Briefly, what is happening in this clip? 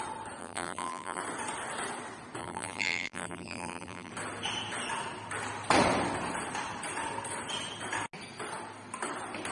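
Table tennis rallies: the ball clicking off rubber paddles and bouncing on the table in a quick run of sharp, ringing taps.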